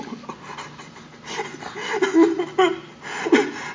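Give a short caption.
Rapid, irregular nonverbal vocal sounds: short panting and laugh-like grunts, one after another with sharp breathy bursts between them.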